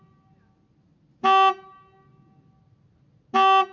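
A horn sounding two short toots about two seconds apart, each about a third of a second long with a brief ringing tail.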